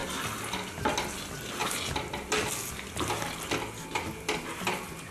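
A wooden spatula stirring Manchurian balls through thick, hot gravy in a non-stick pan. It gives irregular taps and scrapes against the pan over a steady sizzle from the gravy.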